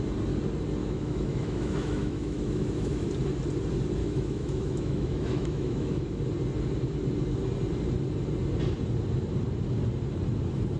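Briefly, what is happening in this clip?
Automatic car wash running over a car: a steady, loud rush of water spray and machinery.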